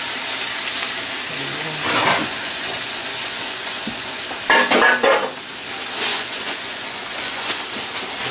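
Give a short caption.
Red-marinated meat sizzling as it fries in a black skillet, the sizzle slowly growing quieter. Several short clatters of a utensil against the pan break through.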